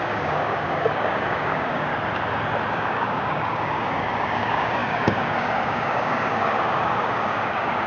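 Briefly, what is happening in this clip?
Jet airliner's engines: a rushing noise that grows steadily louder.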